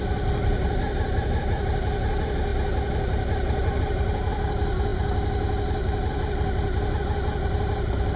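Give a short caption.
Suzuki V-Strom motorcycle engine running steadily at low speed and idling.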